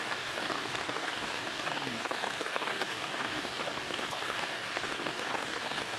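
Steady rain pattering: a dense, even hiss of countless small drop ticks.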